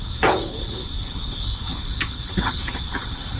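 Crickets chirring steadily, with a few short clicks and knocks, the sharpest about half a second in.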